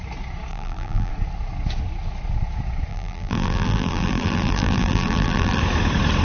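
Diesel locomotive engine running as the train approaches, a steady low drone with some noise over it. About three seconds in, the sound turns abruptly louder and fuller.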